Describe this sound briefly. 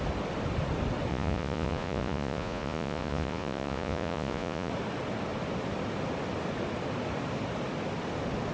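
Toxaway Falls cascading down a sloping rock face into the pool below: a steady, even rush of falling water.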